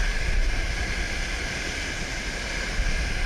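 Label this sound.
water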